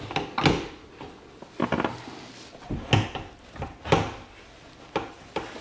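A fixed-frame projector screen knocking and clunking against its wall brackets as it is pushed and tapped into place to seat it. The knocks come irregularly, several a few seconds apart, some with a short ring.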